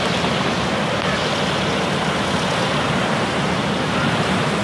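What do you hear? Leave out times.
Hovercraft running.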